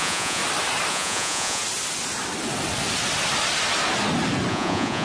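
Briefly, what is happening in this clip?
F/A-18 fighter jet engines at full power during catapult launches from a carrier deck: a loud, continuous rushing jet roar.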